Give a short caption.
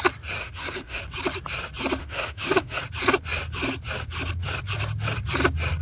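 Bow drill strokes.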